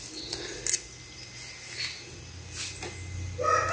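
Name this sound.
rooster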